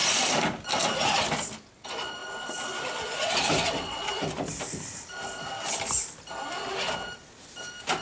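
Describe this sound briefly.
Axial SCX10 II RC rock crawler driving slowly over rocks: its small electric motor and geartrain give a steady high whine that comes and goes with the throttle, broken by irregular clattering and scrabbling bursts as the tyres and chassis work over the stones.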